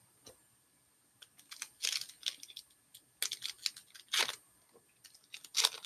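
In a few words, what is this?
card pack wrapper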